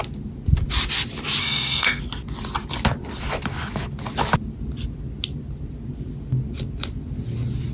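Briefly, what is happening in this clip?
Apple Watch packaging being opened and handled: paper and plastic tearing and rustling, with sharp clicks and taps as box parts and pieces are set down. Protective film is peeled off the watch.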